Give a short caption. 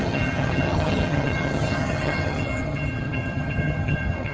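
Norfolk Southern intermodal freight train rolling past, its cars rumbling and rattling on the rails.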